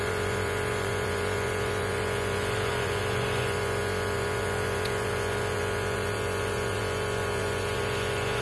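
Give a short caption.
Steady low background hum.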